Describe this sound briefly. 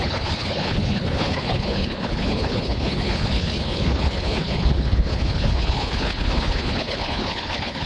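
Freight cars of a manifest train, mostly loaded tank cars, rolling past close by: steel wheels on the rails making a steady, loud rumble and clatter over the rail joints.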